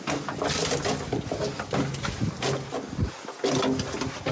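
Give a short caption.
Footsteps crunching and scuffing on loose stone rubble in a narrow rock-cut tunnel: a run of irregular crunches and scrapes with no steady rhythm.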